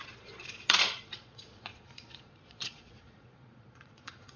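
Hard plastic clicks and knocks from a toy train wagon being fitted onto a Thomas the Tank Engine toy and its plastic track: one loud click about a second in, a sharper tick near three seconds, and several faint ticks between.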